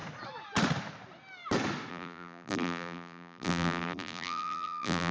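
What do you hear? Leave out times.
Aerial fireworks going off.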